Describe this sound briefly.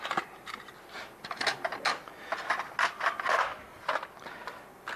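Hard plastic parts of a video printer's paper drawer being handled and fitted together.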